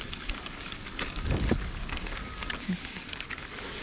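Mountain bike rolling slowly over dry packed dirt: a low rumble of tyres and wind on the microphone, with scattered crackles of grit under the tyres and a louder low swell about one and a half seconds in.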